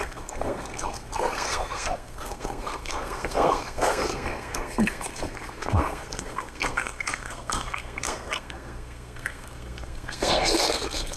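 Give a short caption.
Close-up eating sounds: biting and chewing pieces of pork belly, with scattered small clicks and smacks throughout.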